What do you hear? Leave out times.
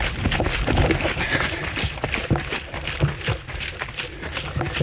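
Running footsteps thudding and crunching in quick succession on a dry, dusty dirt trail.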